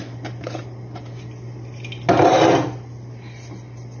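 Kitchen handling noise while spices are readied: a few light clicks, then a short rustling scrape lasting about half a second, about two seconds in. A steady low hum runs underneath.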